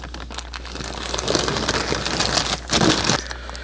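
Plastic packaging crinkling and rustling as a poly mailer and a small clear plastic parts bag are handled and opened, with a sharper crackle about three seconds in.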